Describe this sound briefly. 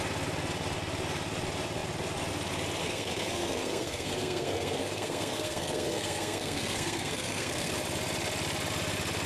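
Cub Cadet 1250 hydrostatic garden tractor's single-cylinder engine running steadily as the riderless tractor drives and turns under radio control.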